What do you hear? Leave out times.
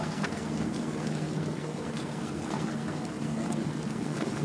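Water lapping and sloshing close by, with small splashy ticks, over a low steady hum of a boat's motor.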